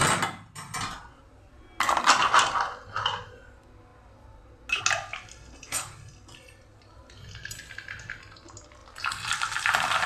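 Bhungla tubes frying in hot oil in a kadai: short clatters and knocks of metal tongs against the pan and bowl, then a steady sizzle that swells about three quarters of the way through as fresh tubes puff up in the oil.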